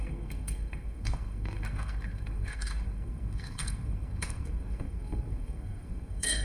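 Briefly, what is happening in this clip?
Small machined aluminium parts being handled and fitted together: scattered light clicks and scrapes of metal on metal.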